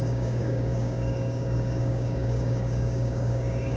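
Steady low hum with a faint, higher steady tone over an even hiss, unchanging throughout: background machinery or ventilation noise in a room.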